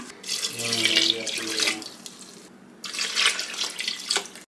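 Water poured from a metal pot into a stainless steel Instant Pot inner pot over vegetable scraps, splashing in two pours with a short lull between. The sound cuts off abruptly near the end.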